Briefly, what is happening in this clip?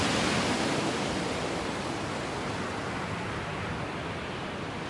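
Small waves washing onto a pebble beach.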